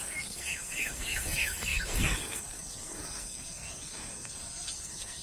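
A bird calling a quick series of short downslurred whistled notes, about four a second, that stops and starts again near the end. A steady high insect drone runs underneath, and there is a brief low thump about two seconds in.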